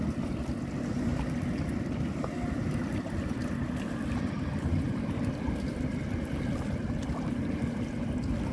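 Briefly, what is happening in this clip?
Steady low wind rumble buffeting the microphone by open, choppy water.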